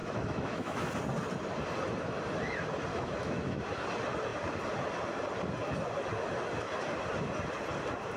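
Passenger train running on the Kasara–Igatpuri ghat climb, heard from inside a second-class coach: a steady, loud rumble and rattle of wheels on the track.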